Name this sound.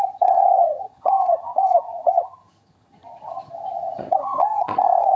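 spotted dove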